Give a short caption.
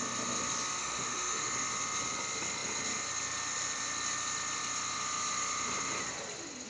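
Richpeace large-format CNC sewing machine stitching a thick furniture panel, running steadily with a mechanical whine as its gantry carries the sewing head across the work.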